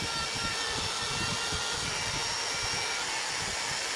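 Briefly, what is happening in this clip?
High-speed rotary die grinder with a carving burr cutting wood, a high-pitched whine.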